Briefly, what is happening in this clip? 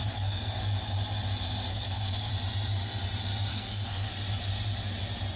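Steady low machine hum from a powered-up Mazak Quick Turn 200 CNC lathe.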